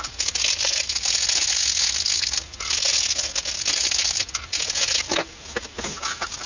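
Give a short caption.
Small parts handled on a workbench: many sharp clicks as small metal spring snap-fastener pieces and tools are picked up and set down, with several stretches of rustling and rummaging.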